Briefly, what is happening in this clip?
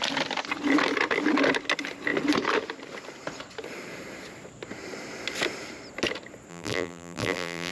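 Varla Eagle One electric scooter riding over rock and loose gravel: its knobby tyres crunch and grind on stones, with many sharp knocks and clacks as it bounces over rocks.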